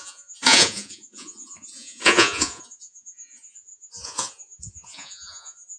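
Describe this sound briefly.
Stainless steel plates, bowls and a pot lid clattering and clinking as they are handled.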